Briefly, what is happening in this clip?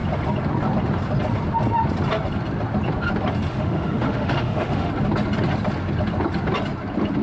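Kerr Stuart Wren class narrow-gauge steam locomotive running, heard from its footplate as a steady rumble. Its steam whistle sounds very loud.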